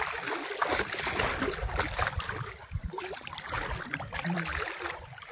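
Shallow river water sloshing and lapping around the legs of people wading, with many small irregular splashes.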